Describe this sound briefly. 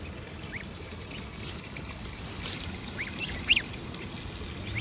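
Goslings and ducklings peeping.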